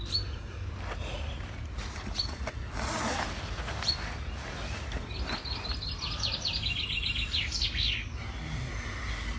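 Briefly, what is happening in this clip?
Small songbirds chirping at intervals.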